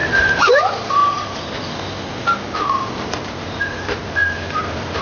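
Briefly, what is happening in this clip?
Birds calling.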